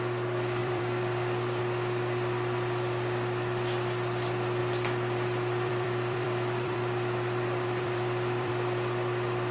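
A steady low hum with one clear, unwavering tone above it, even in level throughout, with a few faint high ticks about four to five seconds in.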